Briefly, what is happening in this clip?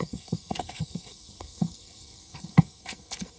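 Steel blade of a 5-in-1 painter's tool being worked into the joint between a nailed-on wooden shoe form and the box lid to pry it loose: irregular small clicks and taps of metal against old wood.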